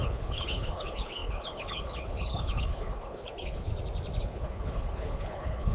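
A small songbird singing a quick run of high chirps and a short rapid trill in the first half, over a low outdoor rumble that swells near the end.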